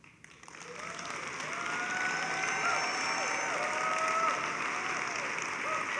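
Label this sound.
applause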